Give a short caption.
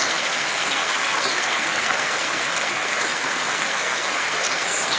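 River water running over rocks, a steady faint rush.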